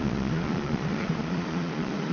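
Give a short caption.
Steady rushing of a whitewater river's rapids, with a deep low rumble that cuts in and out several times.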